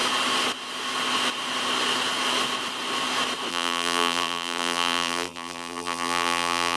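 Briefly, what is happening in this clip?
A Yamaha FJR1300 sport-touring motorcycle's inline-four engine running steadily at highway speed, heard with wind and road noise.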